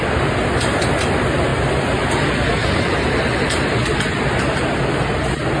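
Steady rushing noise of a commercial kitchen's exhaust hood and equipment running, with a low hum underneath and a few faint clinks.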